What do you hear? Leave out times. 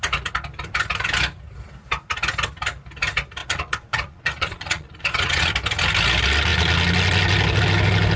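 Exhaust of a 1988 Dodge W100 pickup's engine, heard at the tailpipe through its new exhaust system.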